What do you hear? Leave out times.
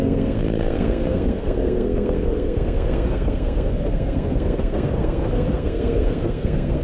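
KTM 690 SMC R's single-cylinder engine running hard as the bike is ridden, its pitch climbing and dropping repeatedly with throttle and gear changes.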